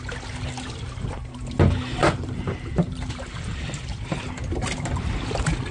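A boat's steady low hum at sea, with two sharp knocks about half a second apart a little under one and a half seconds in and a fainter click a second later.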